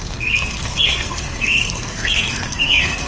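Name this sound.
songbird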